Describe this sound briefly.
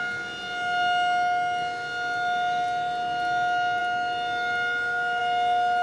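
Federal Signal 2001-SRN rotating electromechanical warning siren sounding its steady alert tone, one held pitch that swells and fades as the horn turns toward and away from the listener. The siren has developed a wobble as it turns.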